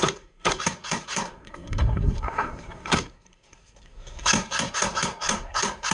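Airsoft gun shots as sharp cracks: a few single shots and a quick group of four, then a faster string of about four shots a second near the end. A brief low rumble about one and a half seconds in.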